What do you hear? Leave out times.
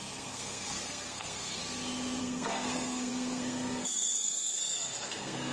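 Workshop clatter at an idle slitting rewinder: knocks and rattles of paper cores and a roll shaft being handled over a steady background hum.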